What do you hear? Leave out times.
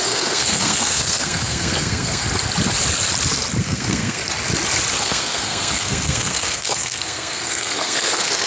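Small sea waves lapping and washing over shallow pebbles and stones at the water's edge, the wash swelling and easing from moment to moment.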